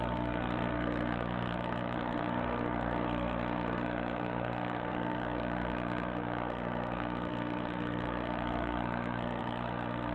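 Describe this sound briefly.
Electric motor and propeller of a Stratosurfer RC plane running at a steady cruise throttle: a constant hum of several steady tones.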